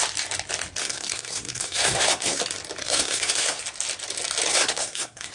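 Clear plastic packaging bag crinkling irregularly as a watch is unwrapped from it by hand.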